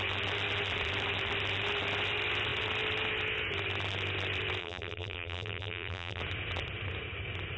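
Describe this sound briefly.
Dirt-track race car engine running hard on board the car, loud and continuous.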